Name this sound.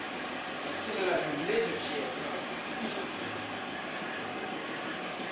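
spray gun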